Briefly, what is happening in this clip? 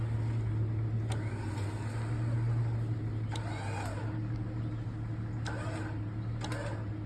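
Badlands 12,000 lb electric winch running steadily under load as it drags a tree stump over.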